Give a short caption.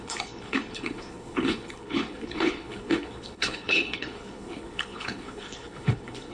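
Close-up eating sounds: chewing and mouth smacks, with chopsticks and spoons clicking against ceramic bowls.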